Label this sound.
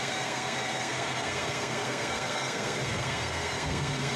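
crane hoist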